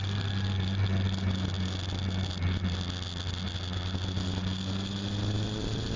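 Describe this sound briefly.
Yamaha FJR1300's inline-four engine running at steady revs under a constant hiss of wind and road noise.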